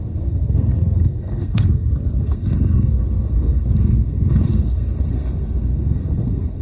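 A cat purring close to the microphone, a low pulsing rumble, while its chin is scratched: a sign of a content cat. A few light clicks are heard over it.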